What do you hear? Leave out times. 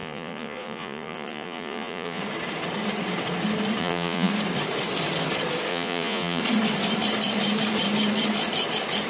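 Lathe turning a large hydraulic cylinder piston, the cutting tool working the spinning metal.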